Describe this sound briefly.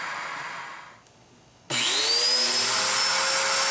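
Festool Domino joiner running with its dust extractor, a steady high motor whine over the rush of suction.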